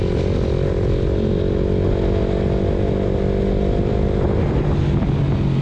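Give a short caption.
Suzuki Raider Fi motorcycle's single-cylinder engine, fitted with an Aracer aftermarket ECU, running under way. Its pitch holds steady for stretches and drops sharply several times.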